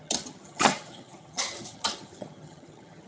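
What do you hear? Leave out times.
Corrugated cardboard being handled as a display shelf is fitted: a run of short, irregular scrapes and knocks as its tabs are pushed through slots and bent over.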